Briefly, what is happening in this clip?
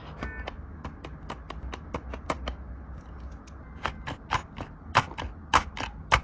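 Hard plastic clicking of a set of small keycap-shaped stamps being handled and knocked together.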